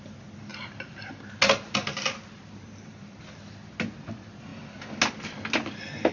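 Sharp clicks and knocks of takeout food packaging being handled: a quick cluster about one and a half seconds in, then single taps spaced through the rest.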